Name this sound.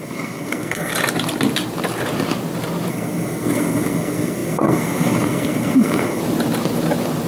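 wire cutters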